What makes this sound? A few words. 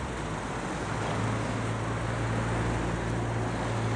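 traffic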